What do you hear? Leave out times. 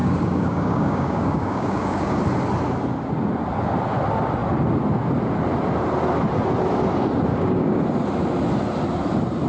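City street traffic.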